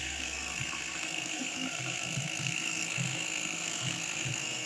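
Diesel engine of a 30 kVA generator set running steadily, heard up close through its open soundproof enclosure door.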